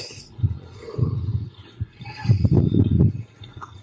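Wind buffeting the phone's microphone: irregular low rumbling gusts, loudest about two and a half to three seconds in.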